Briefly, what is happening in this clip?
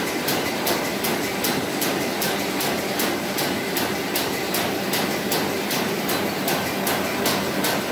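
A Windmöller & Hölscher Matador S flat/satchel paper bag making machine with in-line printer running: a loud, steady mechanical din with a fast, even clatter.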